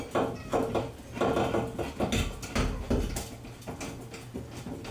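Irregular light metallic clinks and knocks: a screwdriver and screw handled against an aluminium shower curtain rod and its end bracket as the rod is positioned on the wall.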